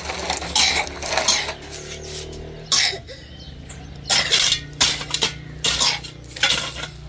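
Metal tools clinking and scraping against concrete blocks and mortar as a block wall is being built. The strikes come irregularly, the loudest about two-thirds of the way through, over a steady low hum.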